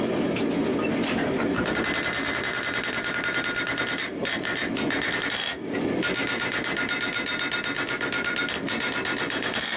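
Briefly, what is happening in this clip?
Hand hammer striking a red-hot axe head on a steel anvil in fast, steady runs of blows, the anvil ringing with each strike. The hammering stops briefly a few times between runs.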